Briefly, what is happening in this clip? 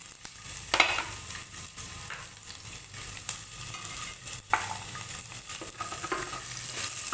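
Diced green capsicum sizzling as it fries in hot oil in a pan, with a spatula stirring it and knocking against the pan now and then.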